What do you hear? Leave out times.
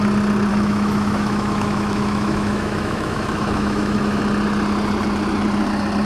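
Case 580N backhoe loader's four-cylinder diesel engine idling steadily with an even hum, broken by a couple of brief knocks.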